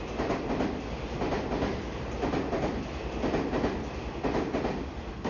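EMU3000 electric multiple unit train rolling past close by, its wheels clicking over the rail joints in a steady rhythm of about two beats a second. The sound eases near the end as the cab end goes by.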